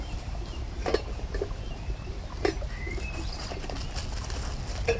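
A few light clicks and knocks from the metal handle of a cook pot sitting on a wood-burning camp stove being handled, with short bird chirps and a low rumble behind.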